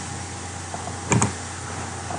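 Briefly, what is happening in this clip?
A few faint, scattered clicks of a computer mouse against near silence.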